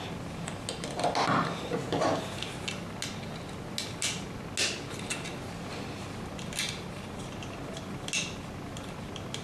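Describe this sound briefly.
Plastic Lego bricks clicking and snapping as they are pressed together and handled by hand. The clicks come irregularly.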